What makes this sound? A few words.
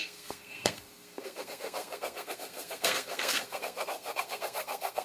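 crayon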